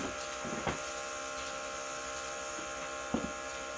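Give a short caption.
Small electric compressor of a Luminess airbrush makeup system running with a steady hum, feeding the airbrush gun, with a few light clicks.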